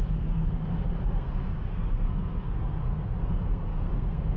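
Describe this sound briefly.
Steady tyre and road rumble with wind noise inside the cabin of a Mercedes EQE SUV, a battery-electric car, cruising with no engine sound. There is a faint steady high hum underneath.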